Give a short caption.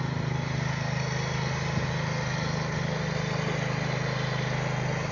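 Walk-behind rotary tiller's engine running steadily under load while its tines churn and throw the soil.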